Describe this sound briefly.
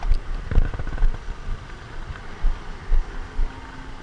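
Wind buffeting a bicycle-mounted action camera's microphone, with a steady, gusty rumble and the hiss of tyres on a wet road as a road bike rides through rain, and occasional clicks.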